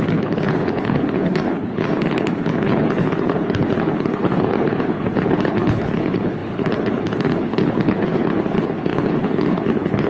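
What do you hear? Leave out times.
Continuous barrage of aerial fireworks shells bursting, with many overlapping bangs and crackles merging into a steady rumble.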